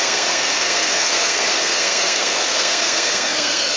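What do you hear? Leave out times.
Makita 9403 4x24-inch belt sander running at full speed with a steady high whine while a wooden stick is held against the moving belt and ground down quickly.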